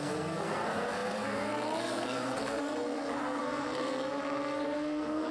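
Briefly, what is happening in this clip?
A pack of dwarf race cars, small coupes powered by motorcycle engines, racing on a dirt oval: several engines at once, revving up and down, their pitch continually rising and falling as the cars run through the corners and straights and pass by.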